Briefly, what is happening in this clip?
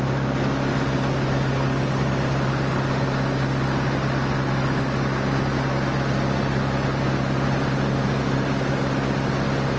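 de Havilland Chipmunk's four-cylinder inverted Gipsy Major engine and propeller running at a steady cruise, heard from inside the cockpit as a constant drone with a low hum and rushing air noise.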